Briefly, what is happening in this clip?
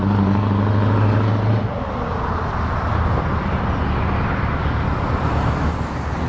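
Scania 164 580 Torpedo's open-piped V8 diesel pulling away hard, its pitch climbing through the gears.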